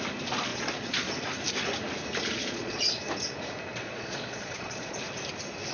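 A knife blade scraping along the side of a large trevally, in short, irregular strokes, with one louder stroke about three seconds in.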